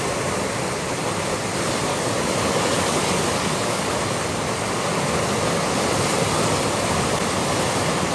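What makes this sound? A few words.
ocean surf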